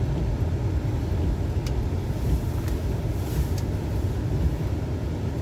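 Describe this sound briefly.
Mitsubishi Shogun 4x4 driving, heard from inside the cabin: a steady low rumble of engine and tyre noise.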